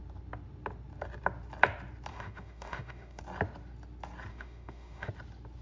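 Chef's knife chopping garlic on a wooden cutting board: irregular taps of the blade on the board, one to three a second, the loudest right at the start and about one and a half seconds in.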